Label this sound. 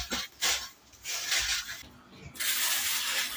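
cling film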